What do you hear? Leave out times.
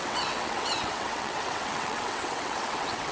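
Steady rushing noise like a running stream. Faint, high bird chirps sound over it.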